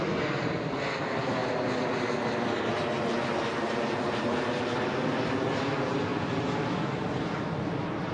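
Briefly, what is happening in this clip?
Twin-engine jet airliner climbing out after takeoff.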